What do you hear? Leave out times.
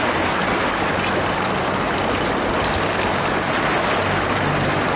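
Steady wash of wind and sea water.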